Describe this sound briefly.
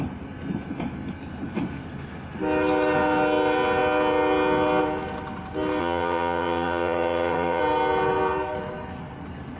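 Diesel locomotives rumbling past at close range, with wheels rattling over the rail.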